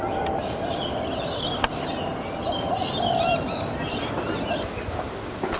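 Small birds chirping in the background, with a sharp click about one and a half seconds in and another near the end.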